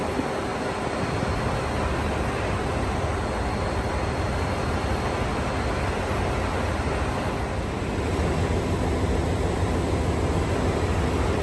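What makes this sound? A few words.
diesel locomotive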